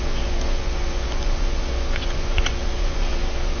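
A few faint, short computer keyboard clicks, spaced irregularly, over a steady low hum.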